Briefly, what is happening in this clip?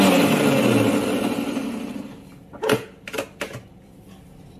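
Electric blender switched off.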